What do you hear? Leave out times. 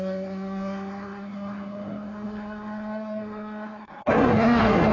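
Rally car engines at full throttle on gravel stages, pitch climbing through the gears and dropping sharply as the drivers lift, over the hiss of tyres and flung gravel. Several passes follow one another.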